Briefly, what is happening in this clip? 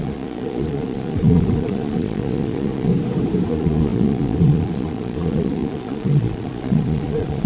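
Low, uneven rumble of wind buffeting the camera microphone outdoors, rising and falling in gusts.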